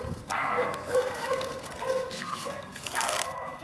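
A frightened dog whining in short, repeated high whines. About half a second in and again near the end comes the crinkle of a plastic sausage packet being pawed.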